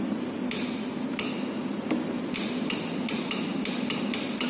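Handlebar push button on a kids' battery-powered ride-on motorcycle clicking as it is pressed, about ten sharp clicks that come quicker toward the end. Only the clicks are heard: the motor does not run, which the owner puts down to the charger still being connected.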